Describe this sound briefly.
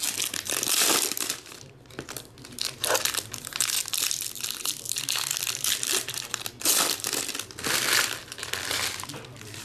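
Foil trading-card pack wrappers (2019 Topps Chrome jumbo packs) being torn open and crinkled by hand, in irregular bursts of crackling with short pauses.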